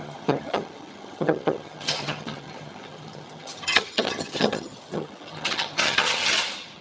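Steel lifting chains clinking and rattling against metal, with scattered knocks and clanks, as a chain sling around an engine hung from a tractor loader bucket is handled in a steel truck bed. The longest jingling rattle comes from about three and a half to five and a half seconds in.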